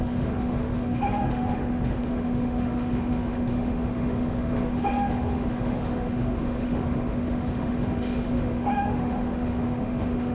Hong-Kong::Sonar Subway, Causeway Bay Station
广东, 中华人民共和国/China